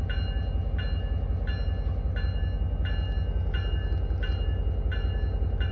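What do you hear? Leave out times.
EMD GP38 diesel locomotive's 16-cylinder two-stroke engine running with a steady heavy rumble.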